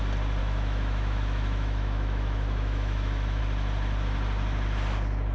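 UHI compact tractor's engine running steadily at idle, with the backhoe's PTO-driven hydraulic pump turning; a hiss on top of the engine drops away about four and a half seconds in.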